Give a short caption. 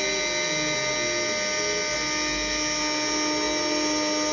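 CNC router carving birch plywood with a fine conical V-bit: the spindle gives a steady high whine.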